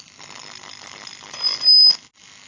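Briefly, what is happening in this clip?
A homemade microphone amplifier hisses through its speaker, with crackles as the electret microphone and its wires are handled.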